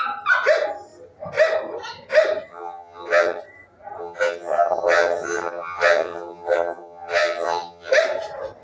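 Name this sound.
dog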